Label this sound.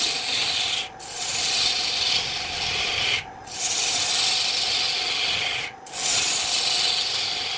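wood lathe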